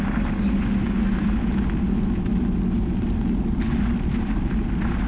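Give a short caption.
Steady wind buffeting on a mountain bike's action camera and the crunch of knobby tyres rolling over a gravel track, with scattered small ticks from loose stones.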